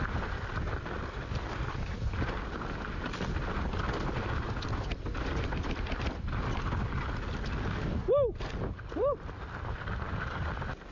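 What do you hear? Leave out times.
Mountain bike descending a rough, rutted trail: wind buffeting the helmet-camera microphone over the clatter and knocks of tyres and bike on the ground.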